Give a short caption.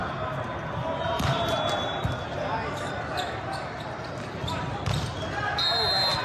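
Echoing ambience of a busy volleyball hall: voices of players and spectators from many courts, with sharp thumps of volleyballs being hit and landing.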